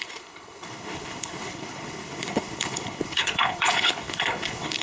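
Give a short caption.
Metal camp cookware clinking: a steel cup knocking against a pot and its wire bail handles.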